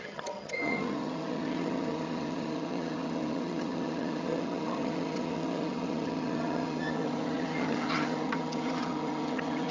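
Dental curing light beeping once about half a second in as it switches on, then a steady hum while it shines to harden the composite mock-up on the teeth.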